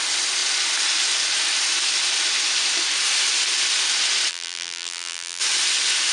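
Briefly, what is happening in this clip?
Sautéed pork, vegetables and freshly added fiddlehead fern greens sizzling in a frying pan as they are turned with a silicone spatula: a steady, even frying hiss.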